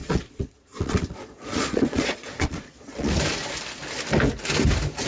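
Rummaging: irregular rustling with soft knocks and scrapes as things are moved about, a little louder about four seconds in.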